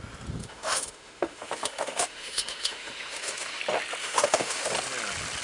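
Battered frozen ice creams on sticks deep-frying in a steel wok of hot oil: the oil sizzling and bubbling with scattered crackles and pops.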